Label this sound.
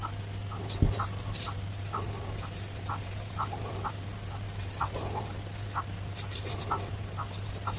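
pencil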